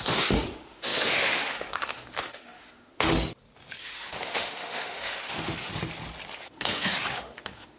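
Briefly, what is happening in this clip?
Kitchen cooking sounds: a spoon stirring and scraping through thick meat sauce in a cast-iron pan, and pasta being tossed in a pan, with sharp knocks and clatters of utensils against the cookware.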